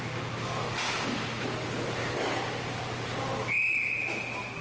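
A referee's whistle blows one long, steady blast late on, over continuous rink noise with a low hum. A sharp knock comes about a second in.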